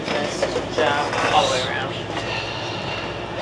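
Indistinct voices talking over steady background noise.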